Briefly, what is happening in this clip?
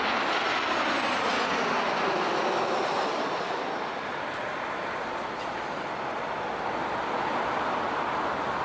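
Boeing 737-800's CFM56 turbofan engines passing low overhead on landing approach.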